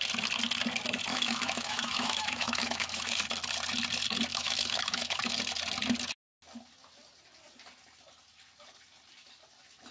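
Stream of water from a hydraulic ram pump's delivery line splashing steadily into a partly filled 20-litre plastic bucket as the pumped flow is measured. The splashing stops abruptly about six seconds in, leaving only faint background sound.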